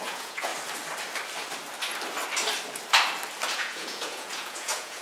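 Footsteps of several people walking on the wet, gravelly floor of a mine tunnel, irregular scuffs and steps, with one louder clatter about three seconds in.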